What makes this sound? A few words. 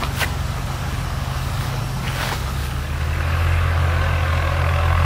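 hum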